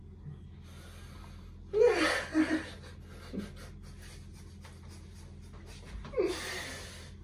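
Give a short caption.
Men stifling laughter.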